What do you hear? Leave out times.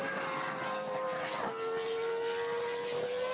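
Several go-karts running together, their engine notes overlapping and rising and falling in pitch as the drivers speed up and slow through the corners.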